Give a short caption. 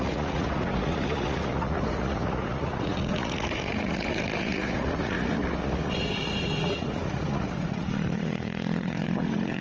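Steady wind rush on the microphone of a moving road vehicle, with an engine running underneath.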